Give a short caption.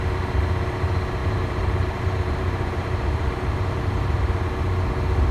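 KiHa 40 diesel railcar running at low speed.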